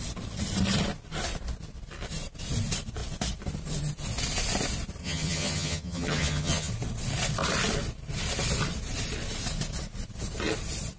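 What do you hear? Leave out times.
Hands crushing and crumbling pressed blocks of baking soda into loose powder: a continuous irregular crunching and crackling.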